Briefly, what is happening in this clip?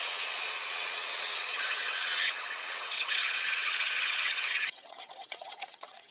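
Portable gas-canister camping stove burner hissing under a pot.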